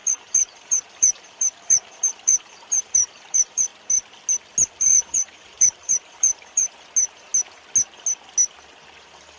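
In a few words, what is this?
chirping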